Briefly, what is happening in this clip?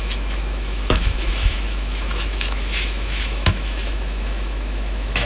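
Thick pink slime being folded and pressed by hand on a tabletop, giving faint sticky crackles and clicks, with two sharp pops.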